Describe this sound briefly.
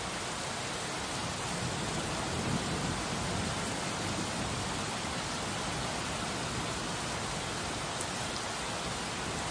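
Heavy rain pouring steadily, a dense even hiss of drops on a hard surface, with a few brief low swells.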